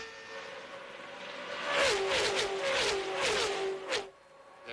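IROC Pontiac Firebird race cars' V8 engines at full throttle. A steady engine note from an in-car camera comes first. After a short lull, a pack of cars runs past a trackside microphone, several engine notes in a row each falling in pitch as it goes by, before the sound drops away near the end.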